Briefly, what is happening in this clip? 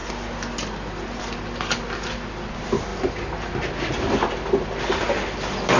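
Handling noises of vacuum-packed meat on a wooden cutting board: light clicks and plastic rustles.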